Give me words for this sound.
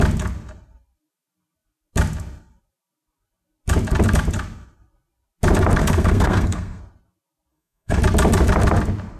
pound door
urgent door pounding, with the knocker on both sides of the door with the mic in a stationary location.
close, door, knock, pounding, urgent, wood, wooden